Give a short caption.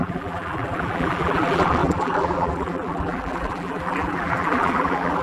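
Wind rushing over the microphone of a camera on a moving bicycle, with road traffic passing alongside.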